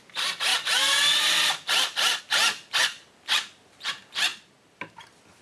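Cordless drill driving wood screws into a pine table leg and brace. A few short bursts lead into a run of about a second, then about seven quick trigger pulses as the screw is driven home. Each burst rises in pitch as the motor spins up.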